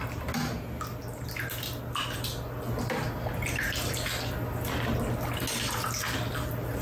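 Cold cucumber-and-plum soup being ladled from a stainless-steel pot into bowls: liquid splashing and pouring, with scattered clinks of the metal ladle and spoons against the pot and bowls. A steady low hum runs underneath.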